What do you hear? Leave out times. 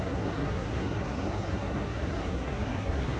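Ocean surf washing steadily against a rocky shore, with wind buffeting the microphone as a low rumble.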